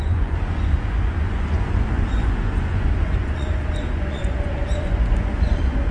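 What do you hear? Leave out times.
Outdoor background: a steady low rumble like distant traffic, with faint high chirps and ticks now and then.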